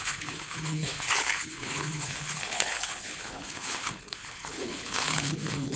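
Plastic bubble wrap crinkling and rustling in irregular bursts as it is handled and pulled open by hand.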